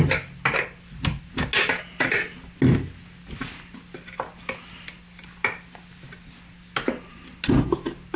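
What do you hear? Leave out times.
Hands working a snowmobile's chain case cover loose off its shaft: irregular small clicks, clinks and rubbing of metal and plastic parts.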